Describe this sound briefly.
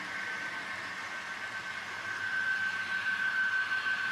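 HO scale model freight train running past on the layout.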